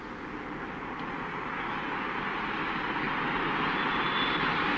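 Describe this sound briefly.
A steady rushing roar that swells gradually louder.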